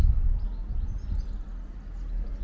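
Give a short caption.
Outdoor ambience: a steady low rumble that swells now and then, with a few faint bird chirps scattered through it.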